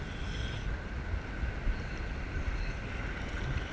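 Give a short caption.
Sea water sloshing and lapping around divers floating at the surface, with a steady high faint whine over it.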